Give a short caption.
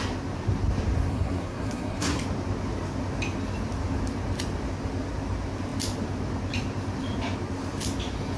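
Small scissors snipping and working at the tape bandage on a pigeon's fractured leg: a handful of sharp clicks spread out.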